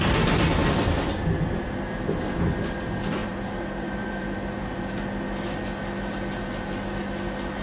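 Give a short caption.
Tatra T4D-C tram.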